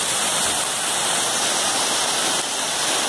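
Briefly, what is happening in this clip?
Floodwater rushing down a street in a muddy torrent under heavy rain: a steady, loud rush of water.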